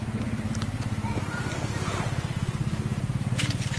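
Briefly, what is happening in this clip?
A macaque eating fruit close by.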